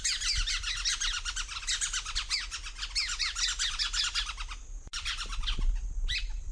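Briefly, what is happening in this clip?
Rusty-backed spinetail (Cranioleuca vulpina) singing.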